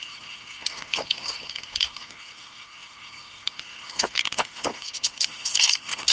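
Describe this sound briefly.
Handling noises from cleaning a drive shaft over a plastic drain pan. There are scattered clicks and knocks.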